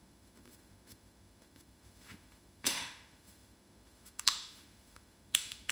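Five sharp clicks and taps of hard objects being handled, each with a brief ringing tail, starting about two and a half seconds in.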